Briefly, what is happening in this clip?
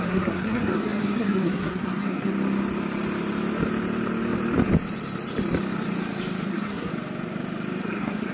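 Go-kart engine running on track, its pitch rising and falling a little as the throttle comes on and off.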